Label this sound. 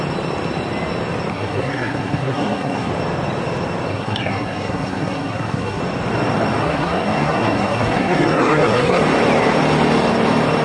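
ambient noise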